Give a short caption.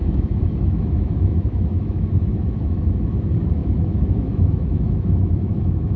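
Steady cabin rumble of an Airbus A321 airliner on approach, heard inside the cabin from a seat behind the wing: engine and airflow noise.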